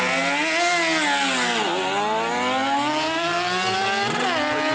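Drag-racing motorcycles launching and accelerating hard. The engine pitch climbs, falls back briefly about two seconds in, climbs again and drops sharply at a gear change about four and a half seconds in before rising once more.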